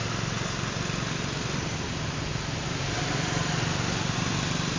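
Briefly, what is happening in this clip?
A motor vehicle engine running nearby.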